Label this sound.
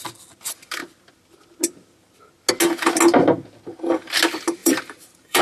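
wrench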